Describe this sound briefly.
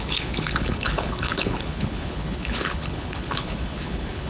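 A Boston terrier chewing a mandarin orange segment.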